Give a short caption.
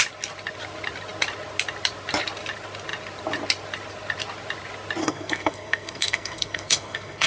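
Small plastic parts of an RC toy car chassis being handled and clipped back together by hand: irregular sharp clicks and taps.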